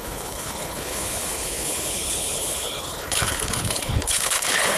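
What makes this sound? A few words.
RC plane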